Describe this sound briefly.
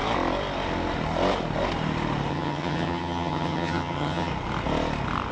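Dirt bike engine running hard on a rough dirt track, its pitch rising and falling again and again as the rider accelerates and shifts, heard close from the riding bike. Short knocks and rattles from the bumps are scattered through it.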